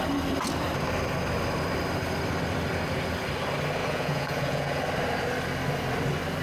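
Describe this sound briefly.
Suzuki Vitara 4x4's engine running at low revs as it crawls up a steep rutted gully.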